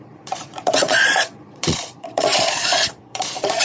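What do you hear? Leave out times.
Cordless power driver running in repeated short bursts as it backs screws out of the back panel of a Sony wireless subwoofer.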